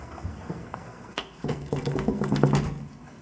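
Knuckles knocking on a hotel room door, a few quick raps about one and a half seconds in, while a muffled voice holds a steady note over them.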